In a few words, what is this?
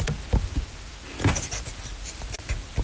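phone handling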